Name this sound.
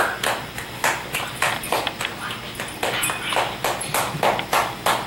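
clapping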